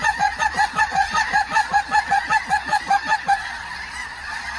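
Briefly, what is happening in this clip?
A huge flock of snow geese calling overhead, a dense, continuous din of high yelping honks.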